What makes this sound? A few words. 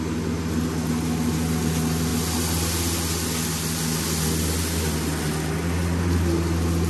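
vacuum cleaner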